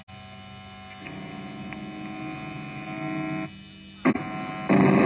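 Electrical mains hum and buzz from the stage's amplified sound system, changing in level. There is a sharp click about four seconds in, and near the end a much louder, rougher buzz starts.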